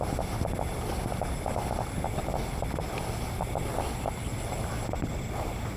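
Scattered, irregular soft clicks and taps, with a louder double tap about four and a half seconds in, over a steady high-pitched drone of night insects.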